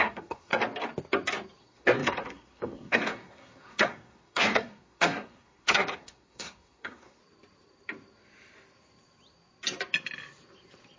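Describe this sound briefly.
Pliers working a steel tie wire against brick and a wooden frame.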